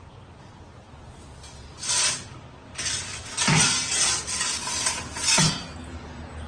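Metal pizza peel scraping across the floor of a wood-fired pizza oven in short strokes, starting about two seconds in. There are two heavy knocks about two seconds apart as the peel bumps the oven.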